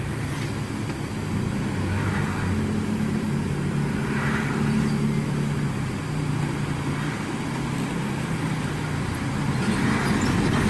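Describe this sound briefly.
Car engine and road noise heard from inside the cabin while driving: a steady low hum that steps up and down in pitch as the car changes speed.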